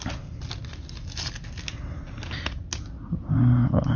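Thin plastic penny sleeve crinkling and rustling as a trading card is handled and slid into it, with scattered light clicks of card and plastic.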